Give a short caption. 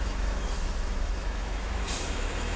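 Loud city traffic.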